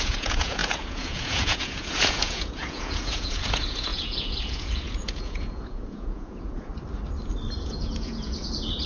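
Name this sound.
rustling leaves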